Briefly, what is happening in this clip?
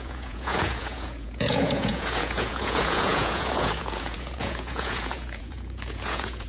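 Plastic packaging crinkling and rustling as it is handled and opened.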